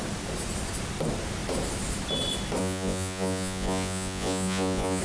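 Marker pen writing on a whiteboard: faint, short, irregular scratching strokes as words are written.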